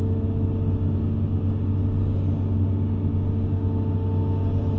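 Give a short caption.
Doosan DX180 excavator running steadily, heard from inside the cab: a low engine drone with a steady whine over it while the boom and arm move.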